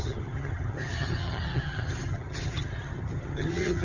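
Wind buffeting the microphone as a steady low rumble, with faint voices, one clearer shortly before the end.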